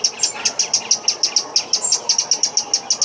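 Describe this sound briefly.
Eurasian wren giving its alarm call.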